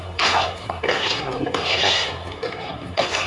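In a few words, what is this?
spoon in pan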